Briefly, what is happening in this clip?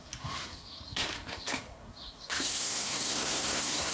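Electric Kärcher pressure washer running, a steady motor hum under the hiss of its high-pressure spray jet.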